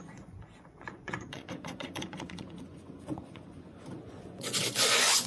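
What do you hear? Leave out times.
Coolant being squeezed from a plastic bottle into the reservoir of a custom PC water-cooling loop.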